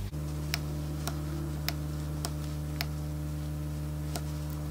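A watchmaker's screwdriver working a small screw in a watch movement's steel plate: light, faint metallic clicks, five at about one every half second and one more near the end, over a steady low hum.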